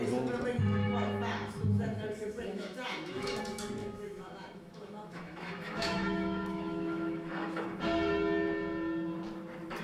Sammy Hurden and Andy Baker with the Powerstock Ringers in rehearsal
Dorset, UK, 22 November 2012